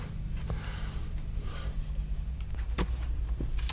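A few faint clicks and light knocks from handling a long aluminium extension mop pole and a ladder, with some soft scraping, over a low steady hum.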